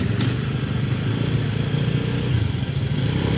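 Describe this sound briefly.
Road traffic at low speed.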